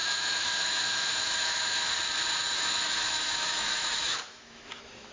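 Electric drill running steadily as it twists a doubled length of 316L stainless steel wire into a braid, then stopping abruptly about four seconds in; a few light clicks follow.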